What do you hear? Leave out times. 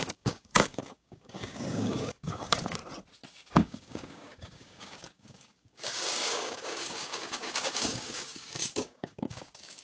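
Unboxing handling sounds: packing tape tearing off a cardboard box, plastic bags crinkling, and a run of sharp clicks and knocks as airsoft 40mm grenade shells and a plastic grenade launcher are handled and set down on a desk.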